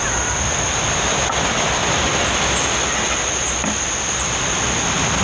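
Insects trilling steadily in one high tone, with two light knocks on a wooden table as a small clay bowl and a lime are handled, the first about one and a half seconds in and louder, the second a couple of seconds later.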